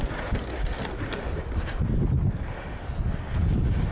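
Wind buffeting a shoulder-clipped microphone while inline skating, over the rolling of the skate wheels on rough pavement, with two stronger low gusts about halfway through and near the end.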